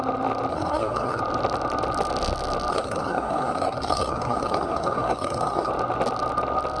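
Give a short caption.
Yamaha XJ6 motorcycle's 600 cc inline-four engine running steadily at low road speed, heard from a camera mounted on the bike, mixed with wind and road noise.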